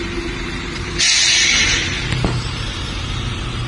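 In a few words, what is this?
vehicle engine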